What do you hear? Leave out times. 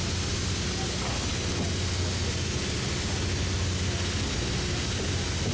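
Gillnet boat's engine running steadily on deck: a constant loud rumble with a hiss over it.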